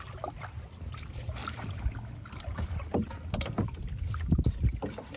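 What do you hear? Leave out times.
Water splashing and sloshing with scattered irregular knocks, over a rumble of wind buffeting the microphone.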